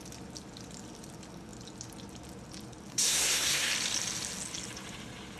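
Bacon frying gently in a wok with faint crackling; about three seconds in, water poured from a cup hits the hot bacon grease with a sudden loud hiss that fades over the next two seconds.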